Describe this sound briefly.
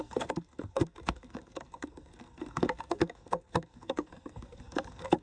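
Floodwater splashing and sloshing over a storm drain grate as leaves and litter are pulled off it by hand, with rain pattering on the water; irregular, uneven splashes throughout.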